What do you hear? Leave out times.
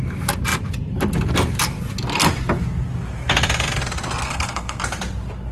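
Hotel room door being unlocked with a keycard and opened: a run of sharp clicks and clacks from the card lock and lever handle.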